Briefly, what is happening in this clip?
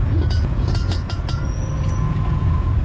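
Street-food cart cooking station: a steady low rumble.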